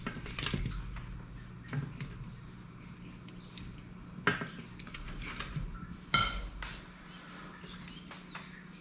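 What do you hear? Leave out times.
Metal hand tools and a soldering iron being handled and set down on a wooden workbench: a few sharp clinks and knocks.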